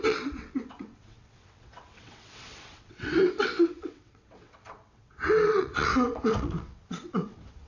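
A person coughing and clearing their throat in three bouts, about three seconds apart.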